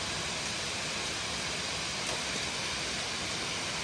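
Steady rushing of a waterfall, with one small click about two seconds in.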